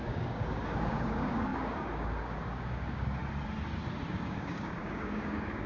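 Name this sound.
car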